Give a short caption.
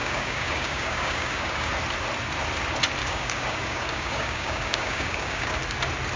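Steady rain falling, a continuous even hiss with scattered sharper drip ticks.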